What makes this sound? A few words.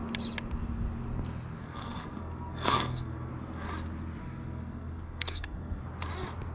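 RC crawler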